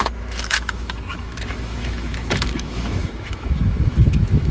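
A few scattered clicks and knocks as the driver's door of a Ford Escape is opened and someone climbs out, then low rumbling noise on the phone's microphone in the last second or so.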